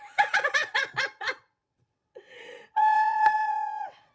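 A woman laughing: a burst of about seven quick laughs in the first second and a half, then a loud, steady high-pitched note held for about a second near the end.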